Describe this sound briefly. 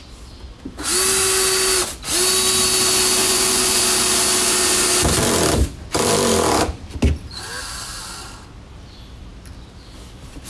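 Cordless drill driving screws into deck boards.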